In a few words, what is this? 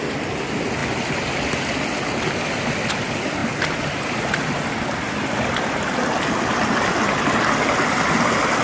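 stream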